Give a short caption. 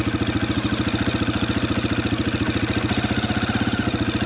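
Farm motorbike engine running steadily under throttle while riding, with a fast, even pulsing.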